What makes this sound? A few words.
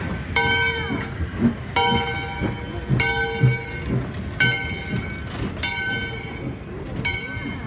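locomotive bell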